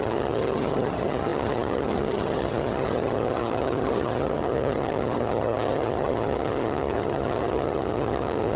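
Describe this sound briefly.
Narrow-gauge Alishan Forest Railway train running through a tunnel, heard from inside a carriage: a loud, steady rumble of wheels on rail, echoing off the tunnel walls, with scattered clicks from the rail joints.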